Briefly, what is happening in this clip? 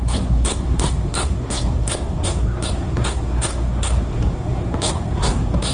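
Hand ratchet tool clicking as screws are driven into a motorcycle's GPS mount.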